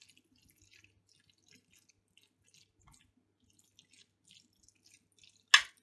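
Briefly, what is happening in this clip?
Metal fork clinking against a ceramic bowl as the cooked onion and pepper salad is tossed, with faint wet rustling of the dressed vegetables between the clinks. A couple of clicks come first.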